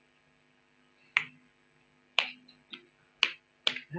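Small plastic bottle being handled over a tiled floor: a series of five sharp clicks and knocks, roughly one a second.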